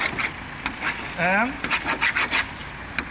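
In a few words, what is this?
car scratching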